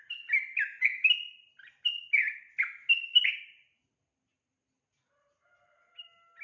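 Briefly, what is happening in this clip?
Female yellow-vented bulbul (trucukan) singing.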